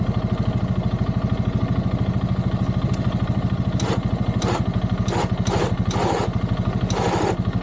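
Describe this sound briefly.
A Polaris ATV engine running steadily with an even pulsing beat.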